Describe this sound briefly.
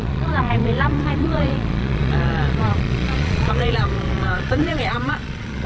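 People talking.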